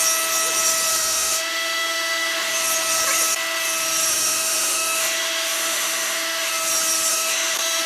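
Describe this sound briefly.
A machine motor runs steadily with a constant hum.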